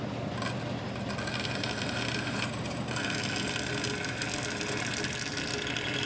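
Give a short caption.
A few light clicks and knocks of metal parts handled on a steel workbench.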